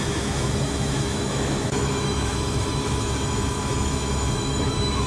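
A steady engine drone with a low hum that does not change.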